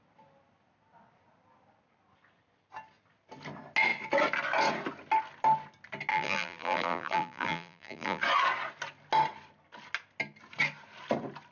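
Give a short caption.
Metal ladle scraping and clinking against the inside of an aluminium pressure cooker as meat, onions and spices are stirred together.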